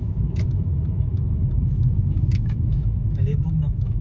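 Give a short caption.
Steady low rumble of road and engine noise inside a moving car's cabin, with indistinct voices at times.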